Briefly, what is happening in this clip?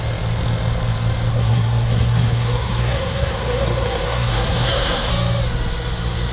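Eachine Wizard X220S racing quadcopter in flight, its brushless motors and propellers giving a buzzing whine over a steady low rumble.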